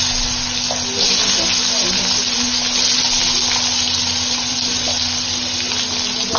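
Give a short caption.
Potato pieces frying in hot oil with cumin in a steel kadhai.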